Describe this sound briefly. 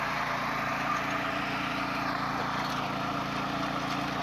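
Walk-behind petrol mini tiller running steadily while its rotating tines churn grassy soil.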